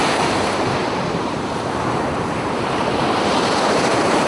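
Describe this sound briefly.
Ocean surf.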